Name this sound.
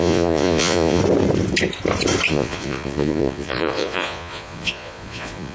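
tennis ball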